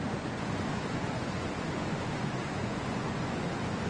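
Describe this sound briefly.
Shallow river running over rocks and riffles: a steady, even rush of water.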